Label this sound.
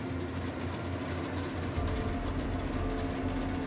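combine harvester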